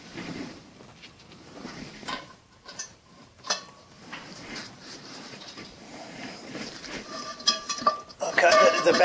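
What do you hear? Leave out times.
Workshop handling of an early Ford steel torque tube and driveshaft.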